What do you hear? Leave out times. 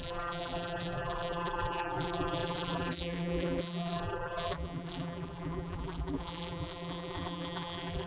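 String trimmer edging grass along a concrete curb, its small engine running, with the speed rising and falling as the throttle is worked.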